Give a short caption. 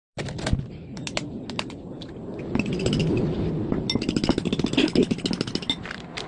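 Ceramic plates and a bowl clinking and scraping as they are handled on a wooden table, with scattered sharp knocks.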